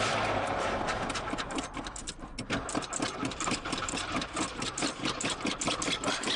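Large Mercury V8 cranking over on the starter with a fast, even rhythm, fuel having been poured in as a prime for a cold start after long storage; it keeps turning over without settling into a run.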